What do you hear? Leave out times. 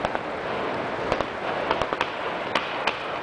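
Aerial fireworks display going off.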